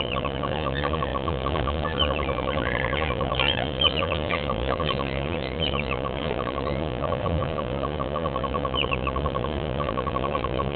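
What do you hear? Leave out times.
Wild birds calling: many short, high calls over a fast, steady trill that runs on and off, with a faint steady hum underneath.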